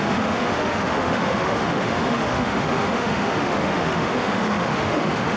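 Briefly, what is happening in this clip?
Heavy rain falling steadily: a dense, even hiss that does not change.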